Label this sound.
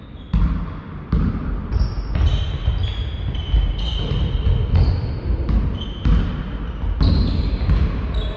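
basketball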